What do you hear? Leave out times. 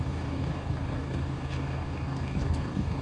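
Car engine idling, a steady low hum heard from inside the cabin.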